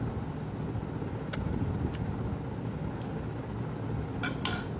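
A child eating noodles off a fork: a few faint clicks, then brief slurping and mouth sounds near the end, over a steady background hum.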